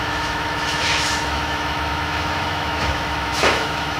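Steady machine hum from a running electric motor, a low drone with a couple of steady tones over it, and one faint short tick about three and a half seconds in.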